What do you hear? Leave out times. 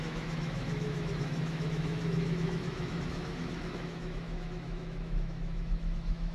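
Mitsubishi Colt T120SS pickup's 1.5-litre four-cylinder petrol engine idling steadily at a constant low hum.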